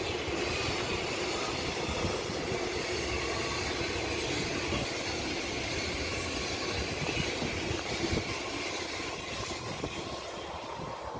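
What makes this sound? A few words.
freight train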